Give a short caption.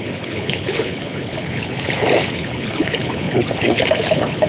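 Water buffalo wallowing in a mud puddle, rolling onto its side and back.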